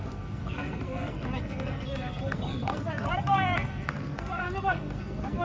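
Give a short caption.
Several men's voices calling out and talking at a distance across an open cricket ground, over a steady low background hum.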